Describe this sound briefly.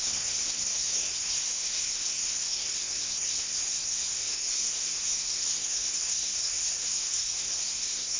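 Pelican aluminium pressure cooker whistling.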